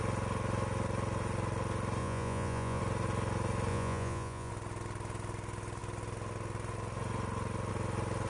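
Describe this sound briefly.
Small gasoline engine driving the hydraulic pump of a dual-cylinder log splitter, running steadily.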